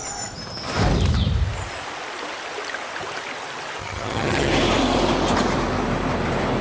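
Brief bird chirps and a short loud burst of low rushing noise about a second in, then from about halfway a loaded dump truck's engine running steadily with a low hum and road noise as it drives along a dirt road.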